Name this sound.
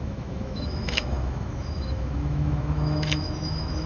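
camera shutter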